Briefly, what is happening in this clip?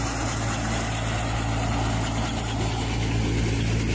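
Soybean threshing machine driven by a tractor, running steadily with a constant low engine hum and the noise of the threshing drum.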